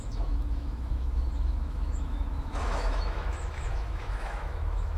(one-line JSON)
{"title": "all the mornings of the ... - feb 10 2013 sun", "date": "2013-02-10 09:39:00", "latitude": "46.56", "longitude": "15.65", "altitude": "285", "timezone": "Europe/Ljubljana"}